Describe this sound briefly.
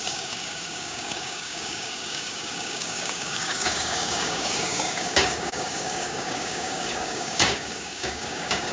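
Liver strips frying with sliced onion and peppers in a nonstick pan over a high gas flame, sizzling steadily.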